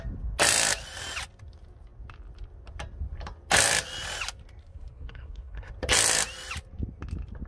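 Ridgid cordless impact wrench hammering the lug nuts loose on a car's rear wheel, in three short bursts each under a second long, a few seconds apart.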